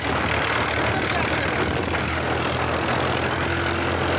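Tractor's diesel engine running steadily while driving and pulling a trolley loaded with soil, heard from the driver's seat beside the exhaust stack.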